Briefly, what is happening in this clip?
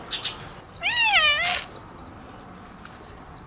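Domestic cat meowing over and over: a string of short calls, some rising and falling in pitch.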